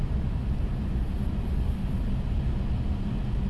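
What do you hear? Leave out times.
Steady, loud running noise of a JR East E6 series Shinkansen cruising at about 307 km/h, heard from inside the passenger car: a deep, even rumble with a low hum.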